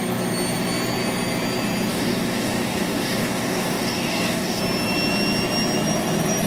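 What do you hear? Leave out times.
Bosch WVT 1260 front-loading washing machine in its final spin, the drum and motor accelerating toward the 1200 rpm top speed.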